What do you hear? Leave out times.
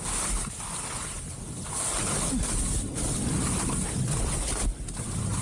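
Wind buffeting the camera microphone while skis hiss and scrape across soft spring slush, the hiss swelling and easing with each turn.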